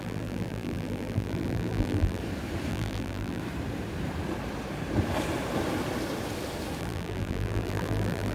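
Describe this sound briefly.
Small sea waves breaking and washing up over a concrete slipway.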